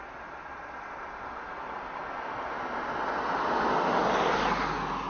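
Road noise from a moving vehicle on a highway: steady tyre and engine noise that swells to its loudest about three and a half to four and a half seconds in, then eases off.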